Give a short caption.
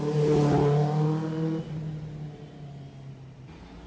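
Benelli TNT 600i inline-four superbike with a Scorpion exhaust being ridden hard: the engine revs up repeatedly with rising pitch and drops at each gear change.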